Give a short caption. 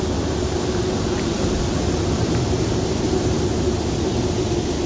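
Ambient drone atmosphere: a steady wash of noise and low rumble under one held tone.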